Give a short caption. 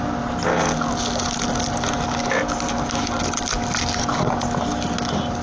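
A garlic bulb being broken apart into cloves by hand on a wooden cutting board: irregular crackling and rustling of the papery skin, with small clicks as cloves snap off and are set down.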